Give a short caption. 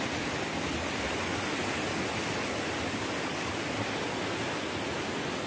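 Muddy floodwater rushing over the rocky spillway of an overflowing reservoir, a loud steady rush of water.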